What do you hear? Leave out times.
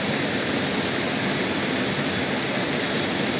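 Steady rush of flowing stream water over rocks, an even hiss without breaks.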